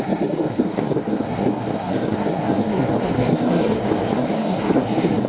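Sea waves breaking on a cobble beach: a steady rush of surf that grows a little louder toward the end as a larger wave crashes onto the stones.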